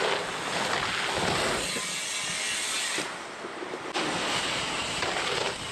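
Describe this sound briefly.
Wind buffeting the camera microphone.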